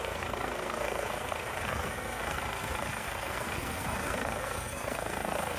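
Helicopter's rotor and engine noise, steady and unbroken, as it comes down to land.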